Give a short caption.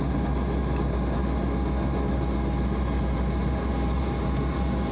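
Turboprop engines of a small twin-engine airplane running at taxi power, heard from inside the cabin: a loud, steady drone with propeller hum.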